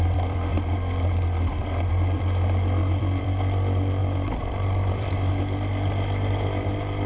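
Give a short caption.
A small boat's outboard motor running steadily under way, with the rush and splash of water as the hull and side float throw spray through choppy sea.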